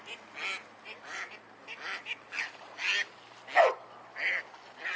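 A duck quacking over and over in short calls, about two a second, with one louder call about four seconds in.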